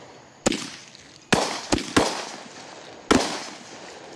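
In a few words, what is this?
fireworks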